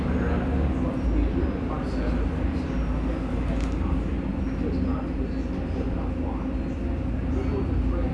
neoscenes: Big O Tire waiting room